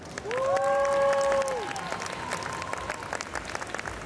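Audience applauding, with a few voices holding long cheering calls over the first two seconds.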